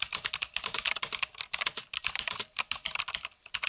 Sound effects > Other mechanisms, engines, machines
Fast Typing
Typing quickly on a Mechanical Keyboard. Recorded using a Pyle PDMIC-78
Clicking, key, Keyboard, Mechanical, Tapping, Typing